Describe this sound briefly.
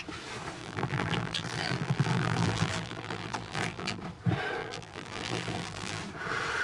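A couple kissing: scattered wet lip smacks over the rustle of clothing and bodies shifting against each other.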